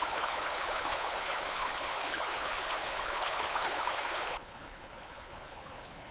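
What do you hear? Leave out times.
Shallow brook running over pebbles, a steady rush of water.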